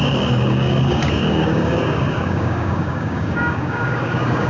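Street traffic noise from passing motor vehicles, with a steady high tone through the first two seconds or so and one sharp click about a second in.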